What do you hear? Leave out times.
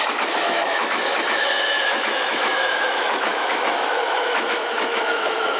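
Hankyu 3300 series electric train's traction motors making a loud whine that falls steadily in pitch as the train slows past. The wheels click over rail joints underneath.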